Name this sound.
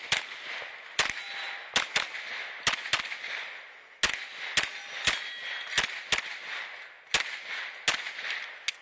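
pistol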